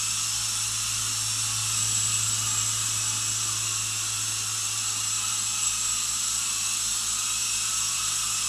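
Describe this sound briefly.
Small electric 4-channel RC helicopter in flight: a steady motor whine and rotor whir over a hiss, holding the same pitch throughout.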